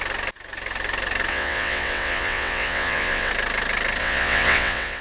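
Diesel truck engine idling steadily. The sound breaks off for an instant about half a second in and stops abruptly near the end.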